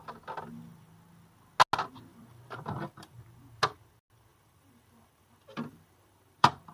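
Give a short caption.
Food containers, jars and bottles being handled on refrigerator shelves: scattered clicks and knocks of plastic and glass.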